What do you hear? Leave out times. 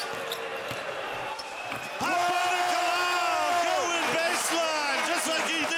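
A basketball dribbling on a hardwood court under steady arena crowd noise.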